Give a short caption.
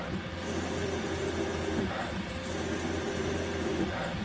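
CNC-converted South Bend SB1001 lathe running a multi-pass threading cycle: steady spindle and motor hum.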